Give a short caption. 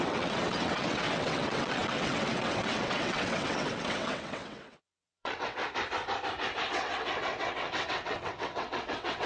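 Rio Grande narrow gauge steam freight train rolling past close by, its wheels clicking rapidly over the rail joints.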